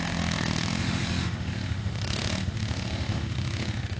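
ATV engines running: a Yamaha Grizzly four-wheeler idling close by, with a steady low rumble, while another ATV's engine pulls away up the hill, its higher note dropping out after about a second and a half.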